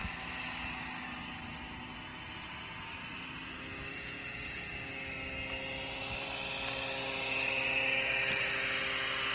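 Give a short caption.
Electric radio-controlled model aircraft whining in flight: a steady high whine.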